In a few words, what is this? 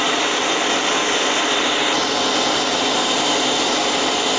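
blender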